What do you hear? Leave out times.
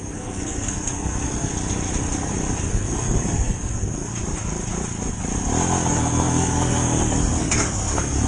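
Single-cylinder Royal Enfield motorcycle engine running at low speed.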